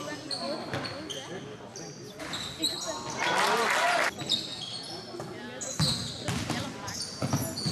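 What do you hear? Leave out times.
Live basketball play in a gym: the ball bouncing on the court with scattered thuds, under players' and spectators' voices calling out.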